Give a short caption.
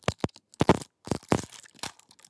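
Plastic wrapping being torn and crinkled off an LOL Surprise toy capsule ball, in several short, sharp rips.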